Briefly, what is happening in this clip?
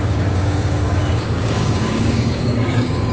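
A vehicle running steadily: a continuous low drone with a rumbling bottom and faint held tones above it.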